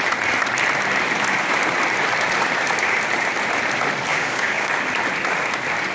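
Audience applauding: dense, steady clapping from many hands that swells up right at the start and holds.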